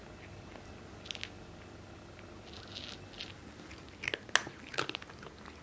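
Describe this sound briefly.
A cat crunching its food, in scattered sharp crunches.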